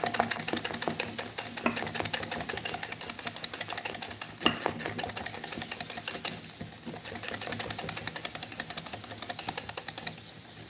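Wire whisk beating a thick milk, cornstarch and flour batter in a glass measuring cup: rapid, steady strokes of the metal wires clicking against the glass, beating out lumps where the cornstarch has gone hard. The whisking stops about a second before the end.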